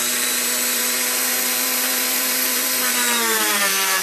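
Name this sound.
rotary tool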